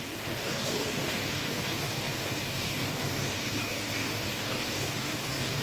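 Steady low rumbling hum of background noise, a little louder from about half a second in.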